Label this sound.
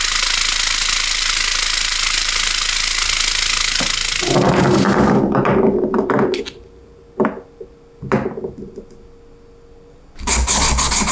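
sandpaper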